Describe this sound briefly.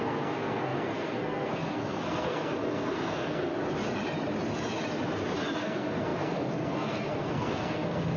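Freight diesel locomotive's air horn sounding a chord.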